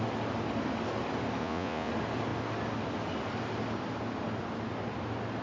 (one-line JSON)
{"title": "Engelbert-Weiß-Weg, Salzburg, Österreich - train arrive", "date": "2021-09-14 13:55:00", "latitude": "47.81", "longitude": "13.05", "altitude": "425", "timezone": "Europe/Vienna"}